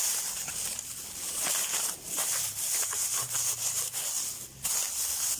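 Thin plastic bags of bait crinkling and rustling as a hand handles them, with irregular sharp crackles, the loudest about two seconds in.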